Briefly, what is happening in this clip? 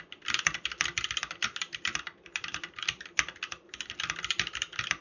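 Fast, continuous typing on a custom mechanical keyboard with NovelKeys Silk Red linear switches on a polycarbonate plate in a low-profile case: a dense stream of key clacks with a few brief pauses.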